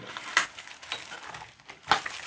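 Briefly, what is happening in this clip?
Several rustling, scraping bursts of hand food prep: chopped green onions and red chili slid off a plastic plate into a glass bowl of seasoned boiled radish greens and spread by hand.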